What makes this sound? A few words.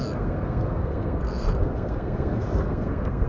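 fishing reel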